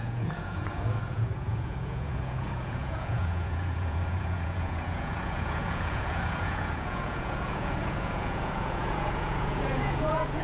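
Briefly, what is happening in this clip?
Old Mercedes-Benz 322 truck's diesel engine idling with a steady low hum.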